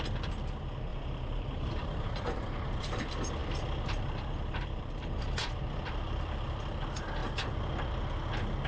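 Steel tow chain clinking and rattling in short, irregular clanks as it is wrapped around a semi-truck's front axle, over the steady low rumble of an idling truck engine.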